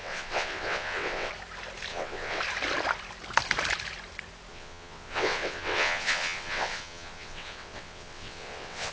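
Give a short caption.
Wild boars wallowing and moving in a shallow muddy pool.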